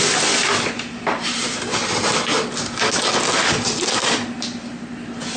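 Cardboard box and packaging being handled during unpacking: scattered rustles, crinkles and small clicks that thin out near the end, over a faint steady hum.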